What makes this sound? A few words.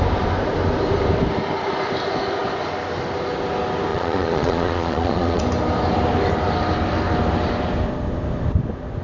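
train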